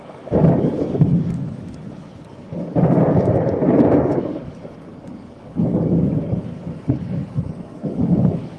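Thunder rolling in four loud bursts, about a second in, at three seconds, near six seconds and just after eight, over a fainter steady hiss of rain.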